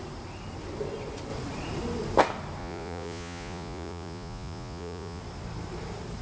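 Pigeons cooing over and over, a run of soft, low, rounded coos. A single sharp snap cuts in about two seconds in.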